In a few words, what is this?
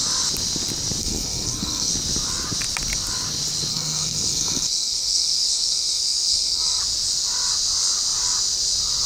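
insects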